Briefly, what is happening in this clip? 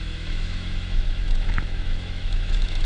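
Honda Dio scooter's engine pulling away from a standstill and running steadily under way.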